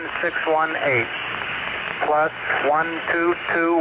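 Air-to-ground radio voice transmission: several short bursts of speech that the recogniser could not make out, narrow-band and over a steady hiss.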